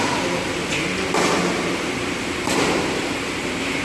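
Badminton rackets striking a shuttlecock in a rally: three sharp hits, evenly spaced a little over a second apart, over a steady background hiss.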